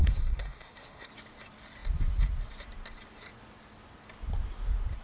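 A spark plug being threaded by hand into an aluminium cylinder head with a plug socket and extension: three low rubbing bursts about two and a half seconds apart, one for each turn, with light metallic ticks and clicks in between.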